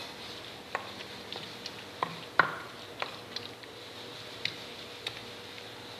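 Fried eggplant being mashed and mixed into sambal in a stone mortar (cobek): irregular light clicks and taps against the stone with soft squishing, the loudest knock about two and a half seconds in.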